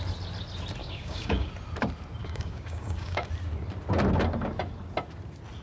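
A few clicks and knocks, then a louder clunk about three and a half seconds in, as the Jaguar's door and bonnet release are worked and the bonnet catch lets go. A steady low hum runs underneath.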